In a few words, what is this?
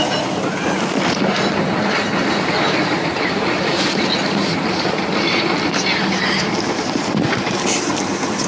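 freight train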